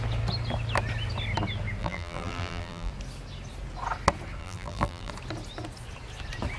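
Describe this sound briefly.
Pond-side ambience: scattered short animal and bird calls with a few small pitch glides, and occasional sharp clicks.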